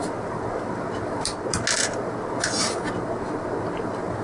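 A few sharp, small clicks about one and a half seconds in, then a short softer rattle near three seconds, from handling at the test bench, over a steady low background noise.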